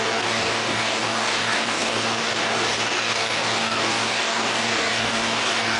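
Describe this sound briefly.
An R160A subway train idles at the platform with a steady electrical hum.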